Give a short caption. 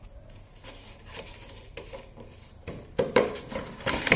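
Handling noise from unpacking a single-pan balance: cardboard packing and twine rustling as they are pulled off.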